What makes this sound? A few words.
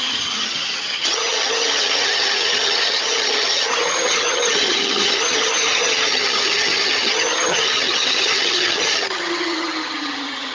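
angle grinder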